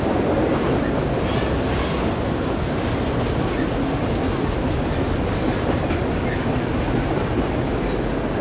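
CSX unit autorack freight train rolling past, a steady rumble of steel wheels on the rails.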